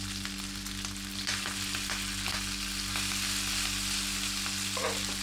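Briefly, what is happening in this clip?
Butter melting in a hot pan with a faint sizzle.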